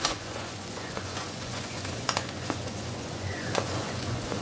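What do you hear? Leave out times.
Microwave oven transformer high voltage arcing to earth through old capacitors planted in soil: irregular sharp snaps and crackles over a steady low transformer hum. The capacitors are leaking to earth.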